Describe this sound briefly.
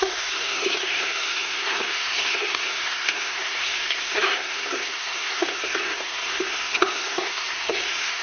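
Chopped meat sizzling in hot oil and garlic in a large aluminium pot, with a steady frying hiss. A metal spatula scrapes and knocks against the pot over and over as the meat is stirred.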